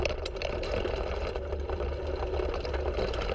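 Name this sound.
mountain bike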